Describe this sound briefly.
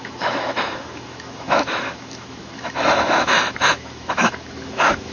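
A person breathing heavily close to the microphone, in short, irregular breaths, with a few brief sharp noises between them.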